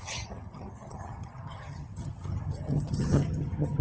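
Irregular low rumbling and knocking from a handheld phone's microphone being jostled and swung about while the holder walks, loudest near the end.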